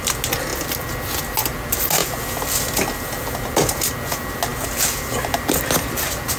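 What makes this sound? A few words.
kitchen utensils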